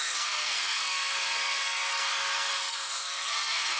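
Evolution R255SMS sliding mitre saw running steadily while making shallow, depth-stopped trench cuts into a wooden 4x2.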